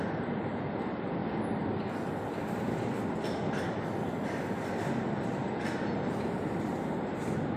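Cement-bag loading conveyor machinery running with a steady, loud rumble, with a few short knocks as filled cement bags come off the chute and are dropped onto the stack.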